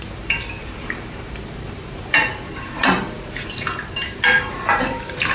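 Broth dripping and trickling from a stainless slotted spoon back into a wok, with several sharp, irregularly spaced knocks, some with a brief metallic ring.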